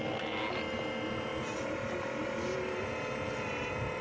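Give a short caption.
Radio-controlled scale Volvo excavator's small electric motors whining steadily as the arm and bucket work, the pitch shifting a few times.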